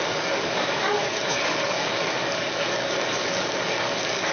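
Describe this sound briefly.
Razor blade dragged lightly through thin plastic covering film along a wooden wing outline, cutting the film free: soft scratching with scattered small crackling ticks over a steady hiss.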